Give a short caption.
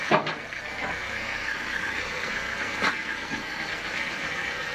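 A band sawmill running.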